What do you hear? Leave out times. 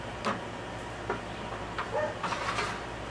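Several brief high whimpers from a dog, mixed with short knocks of a plastic bottle and a metal square being set down on a slatted wooden table.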